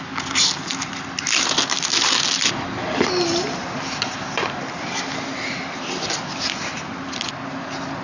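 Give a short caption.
Crinkling and rustling of packaging as a small cardboard box is opened and a camera lens and its plastic-wrapped parts are handled, with a few light clicks.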